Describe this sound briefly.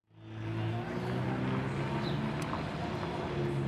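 McLaren 570's twin-turbo V8 running at low revs as the car moves off slowly: a steady exhaust note that swells and eases a little in pitch.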